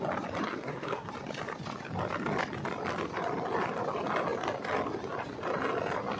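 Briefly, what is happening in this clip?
Express train running at speed, heard from an open coach door: a steady rush and rumble of wheels on the rails and passing air, laced with many quick clicks.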